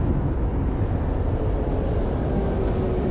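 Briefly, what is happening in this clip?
Steady road noise from a car driving along a city road: tyre rumble and wind noise.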